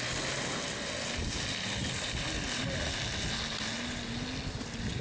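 Wind buffeting an outdoor microphone in uneven gusts, with a steady hiss of wind and a faint wavering hum underneath.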